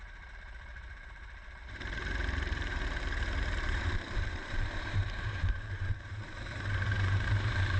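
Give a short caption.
Onboard sound of a four-stroke racing kart engine.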